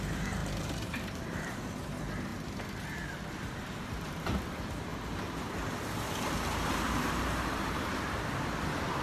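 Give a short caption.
Road traffic: a steady low rumble of engines.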